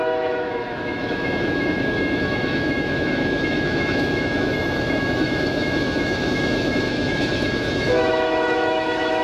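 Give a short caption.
Union Pacific freight locomotive's air horn sounding a chord in long blasts as the train approaches and passes.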